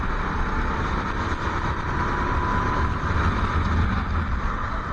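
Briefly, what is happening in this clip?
Go-kart engine running at racing speed, its pitch gently rising and falling with the throttle through the corners, under heavy wind buffeting on the onboard microphone.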